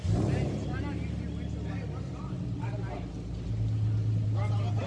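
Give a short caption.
Car engine idling with a steady low hum.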